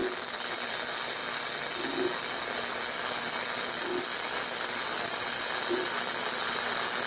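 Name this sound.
welding arc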